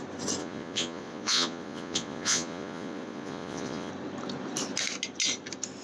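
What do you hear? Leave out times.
Close-up mouth sounds of eating snail curry and rice by hand: irregular wet smacks, chewing clicks and a couple of short hissing sucks, over a faint steady hum.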